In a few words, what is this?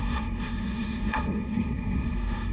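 rooster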